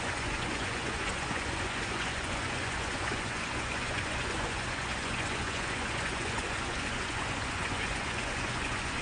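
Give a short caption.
Heavy mountain stream running: a steady, even rush of water with no breaks or changes.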